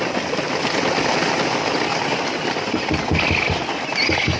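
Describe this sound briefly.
A brood of newly hatched quail chicks peeping.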